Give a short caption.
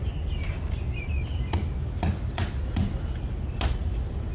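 Hand hammer driving nails into vinyl siding, sharp strikes in quick groups of three or four, with a pause between groups. Birds chirp faintly in the background.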